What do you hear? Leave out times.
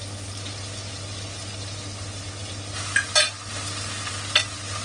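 Pork chops sizzling steadily in hot fat in a frying pan.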